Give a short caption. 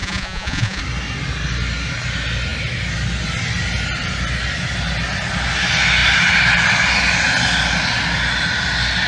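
Turbofan engines of a small business jet whining at taxi power.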